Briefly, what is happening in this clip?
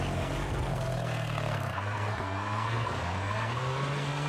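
Toyota GR Yaris rally car's turbocharged three-cylinder engine revving hard, its pitch rising and falling again and again as the car is flung around tight pylon turns.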